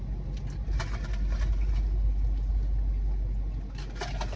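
Steady low hum of a car running, heard inside the cabin, with a few faint short sounds of eating and sipping through a straw about a second in and near the end.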